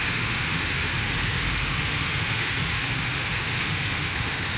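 Chopped vegetables and minced chicken sizzling steadily in a pan over a gas flame.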